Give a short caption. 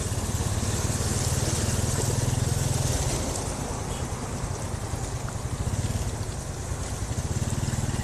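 Motorcycle engine running steadily while riding through deep floodwater, with a constant hiss of water churning around the bike.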